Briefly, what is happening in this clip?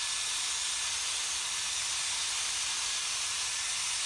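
DeWalt 20V MAX cordless drill spinning a wire wheel brush against a rusty steel stabilizer bar, stripping off rust, old paint and heavy deposits.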